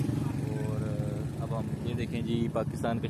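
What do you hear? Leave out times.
Motorcycle engine running steadily, with voices talking over it.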